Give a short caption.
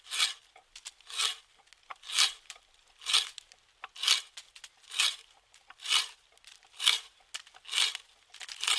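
Hand auger boring into a log.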